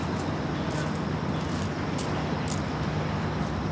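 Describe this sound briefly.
Motor vehicle running on the road: a steady engine hum under road noise, with a few faint clicks.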